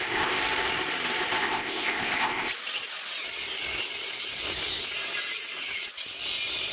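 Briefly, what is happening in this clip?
DeWalt angle grinder with a cutoff disc cutting into thick-walled square steel tubing. The steady grinding breaks off abruptly and starts again many times.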